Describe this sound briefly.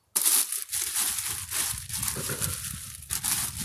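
Plastic bags crinkling and rustling as they are handled: a carrier bag and a bag of salad lettuce being pulled out.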